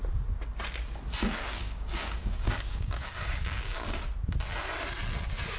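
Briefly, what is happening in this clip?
Clear plastic wrap film being pulled off its roll and stretched over a car's body, crackling and rustling in irregular bursts.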